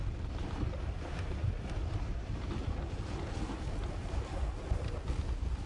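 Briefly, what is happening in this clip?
Wind buffeting the microphone of a moving dog sled: a steady, loud rushing and rumbling noise, heaviest in the low end.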